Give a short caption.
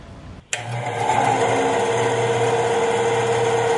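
Benchtop band saw running with a steady whine and low hum while its blade cuts small pieces of thin wood.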